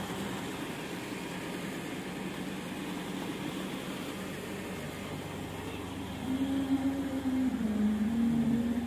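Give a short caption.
Tractor engine running steadily while its hydraulic tipper holds the trolley bed raised to dump a load of soil. The sound gets louder.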